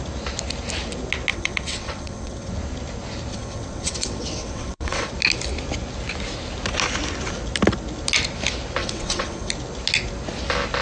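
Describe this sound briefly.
Sharp clicks and taps from handling a plastic makeup compact and brushes.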